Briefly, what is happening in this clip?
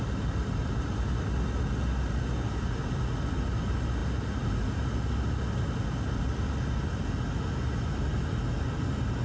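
Steady jet airliner cabin noise on approach to landing: an even low rumble of engines and rushing air with a faint steady hum over it.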